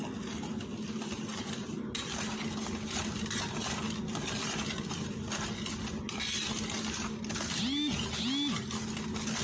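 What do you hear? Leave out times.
Metal spoon stirring coconut milk in a metal bowl, with small clinks and scrapes against the bowl as the sugar and salt are stirred in to dissolve.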